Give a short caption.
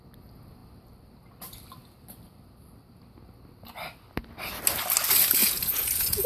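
Water sloshing and splashing in a plastic kiddie pool as a puppy climbs out, with water spilling over the rim onto patio paving.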